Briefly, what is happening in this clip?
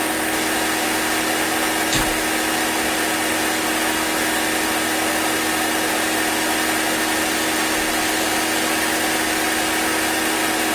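PC power supply humming steadily with its fan running while it drives an HHO dry cell electrolyser at about 8 amps, 11.5 volts.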